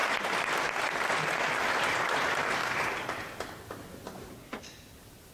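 Audience applauding, the clapping thinning and fading out about three and a half to four seconds in. It is followed by a hush broken by a few faint short high sounds.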